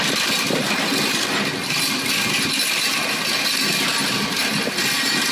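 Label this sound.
pile driver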